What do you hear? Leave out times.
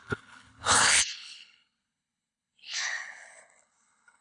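A man's sleepy sighs and breaths as he wakes and stretches in bed.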